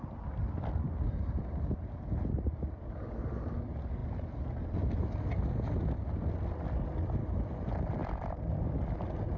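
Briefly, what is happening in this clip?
Wind rushing over the microphone and tyre rumble from a bicycle ridden along a concrete footpath, loud and steady.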